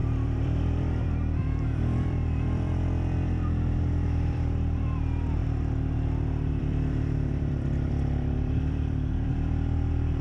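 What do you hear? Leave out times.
Off-road vehicle engine running loudly and steadily, its pitch rising and falling a little as it drives.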